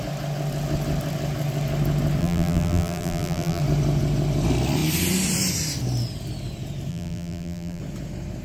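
Pickup truck engine running as it pulls a boat on a tandem-axle trailer past, with the engine note rising and then falling as it goes by about five and a half seconds in. A brief rush of noise comes with the pass, and the engine then carries on steadier and a little quieter as it moves away.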